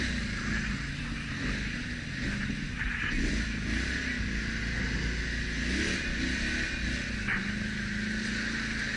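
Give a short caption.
ATV engine running while riding a trail, its pitch rising and falling with the throttle, with a steady higher whine.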